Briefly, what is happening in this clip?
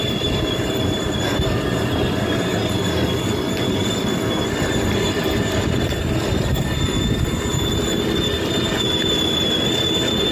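Battery-powered children's ride-on toy car running, its electric drive motors and gearboxes giving a steady high whine, with the wheels rumbling over cracked asphalt.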